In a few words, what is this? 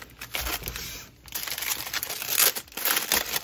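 plastic wrapping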